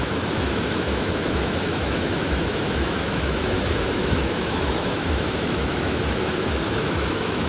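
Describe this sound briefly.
Shallow rocky creek rushing steadily over stones and small riffles: a continuous, even wash of flowing water.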